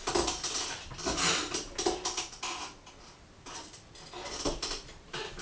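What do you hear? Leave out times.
Irregular knocks and scrapes of a board of freshly thrown clay bowls being handled and shifted into place over a potter's wheel.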